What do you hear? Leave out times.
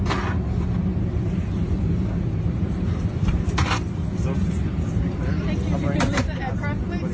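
Steady low rumble of an airliner cabin, with indistinct voices of passengers and crew and a few short knocks.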